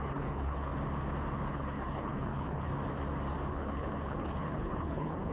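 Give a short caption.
Light aircraft's piston engine and propeller running loudly and steadily.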